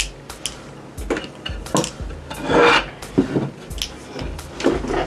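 Desk-top handling noise: small clicks and taps with a crinkle of plastic, and a louder scrape about two and a half seconds in as the marble tile is tipped up onto its edge against the desk.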